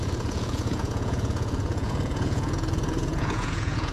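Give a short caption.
Honda three-wheeler's single-cylinder engine running steadily at low speed while riding over a rough wooded trail.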